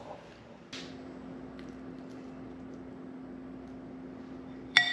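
A steady low hum, like a kitchen appliance running, comes on with a click about a second in. Near the end a spoon gives one short, ringing clink against a glass mixing bowl while scooping ravioli filling; this is the loudest sound.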